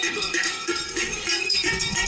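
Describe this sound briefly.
Cowbells on grazing cows clanking and ringing as the animals walk.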